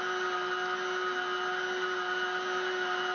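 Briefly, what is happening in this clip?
Electric heat gun running steadily, its fan giving a constant whirring hum with a hiss of blown air as it heats the plastic part to soften it. A few light taps from handling the part come in now and then.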